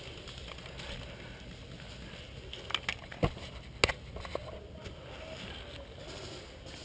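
A quick run of five or six sharp clicks and knocks about three to four and a half seconds in, over a steady low rumble.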